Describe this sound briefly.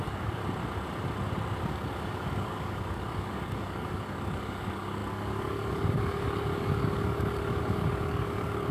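Wind buffeting the microphone of a camera carried on a moving bicycle, over the rolling noise of its tyres on the asphalt bike path.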